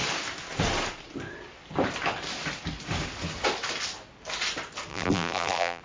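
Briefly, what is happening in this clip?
Packaging being handled: irregular rustling and scraping of wrapping material.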